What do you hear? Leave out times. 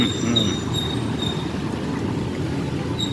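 Steady roadside traffic noise with indistinct voices in the background, and occasional light clicks of a metal spoon on a glass plate.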